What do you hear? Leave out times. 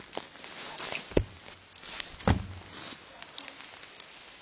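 Irregular rustling of bedding with a few sharp knocks and thumps.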